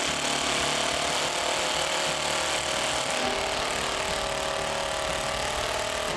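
Ryobi brushless impact driver in mode 2 hammering a 4-inch coarse exterior screw into a timber post: continuous rapid impacting that cuts off abruptly near the end.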